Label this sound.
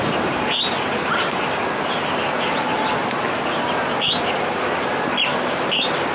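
bird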